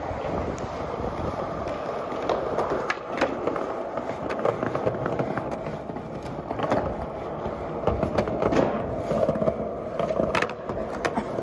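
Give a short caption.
Skateboard wheels rolling on concrete with a steady rumble, broken again and again by sharp clacks of the board and trucks hitting concrete ledges and steps.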